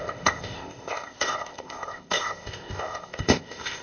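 A metal spoon stirring cashews as they dry-roast, without ghee, in a non-stick pan. The spoon gives irregular sharp knocks and scrapes against the pan, about six in all.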